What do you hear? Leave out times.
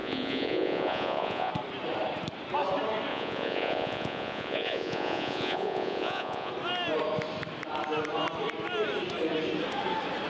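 Several voices talking and calling over one another, with scattered short knocks or thuds.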